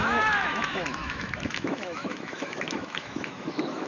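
Young footballers' shouts on the pitch: a loud, drawn-out shout about half a second in, then scattered calls and short knocks. The shouts fit a celebration just after a goal.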